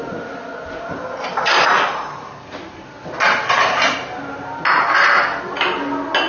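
Dishes and metal utensils clattering and clinking in three main bursts, with a few lighter knocks after them.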